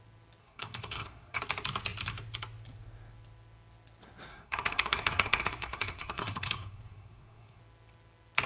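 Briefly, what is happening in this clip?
Computer keyboard typing.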